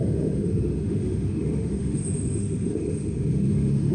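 Heavy diesel engine running steadily with a low rumble, a humming tone rising out of it near the end.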